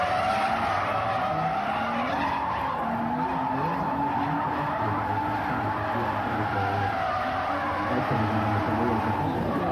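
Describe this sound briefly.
Drift car engines, hers a BMW E36, revving up and down on and off the throttle, with long continuous tyre squeal as two cars slide in tandem.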